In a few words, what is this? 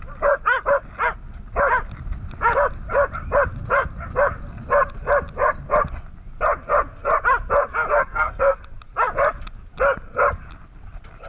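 dog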